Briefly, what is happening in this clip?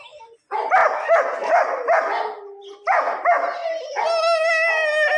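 Kennel dogs barking in quick runs of three or four barks.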